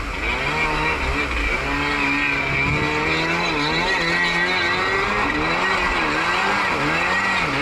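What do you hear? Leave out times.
Kawasaki JS550 stand-up jet ski's two-stroke twin engine running under way, its pitch rising and falling over and over with the throttle, over the rush of water from the hull.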